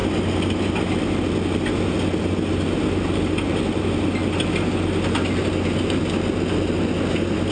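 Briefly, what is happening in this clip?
Heavy diesel machinery running steadily: a Komatsu PC400 excavator and an Eagle UM45 impact crusher plant, a constant low engine hum with faint scattered clatter of concrete rubble.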